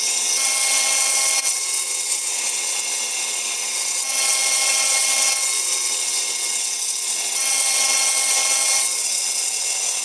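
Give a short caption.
Benchtop belt sander running with a steady motor whine while the steel blade of an antique meat cleaver is pressed onto the moving sanding belt.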